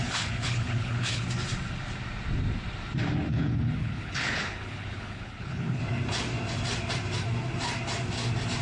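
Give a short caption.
Log debarker on a veneer peeling line running with a steady low motor hum and rapid knocking and clattering of wood.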